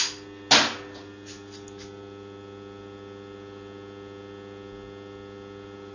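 Steady mains hum from the bench isolation transformer, a low buzz at twice the mains frequency with its overtones, while the variac feeds the board. Two sharp clicks come about half a second and half a second in, followed by a few faint ticks.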